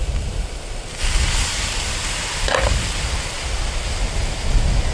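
Garlic and crab sizzling in a hot pan, the hiss rising about a second in as lime juice goes in, with one sharp click about halfway through and a low rumble underneath.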